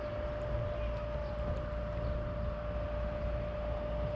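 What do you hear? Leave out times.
Steady low engine rumble with a constant humming tone over it, the level even throughout.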